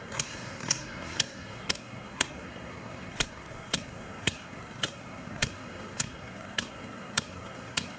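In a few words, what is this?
hammer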